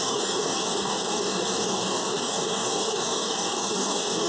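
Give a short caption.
Window air conditioner running: a steady mechanical hum with fan noise, unchanging throughout.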